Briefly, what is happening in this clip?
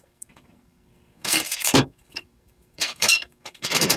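Aluminium bars and small plastic parts being handled and set down on a stone floor.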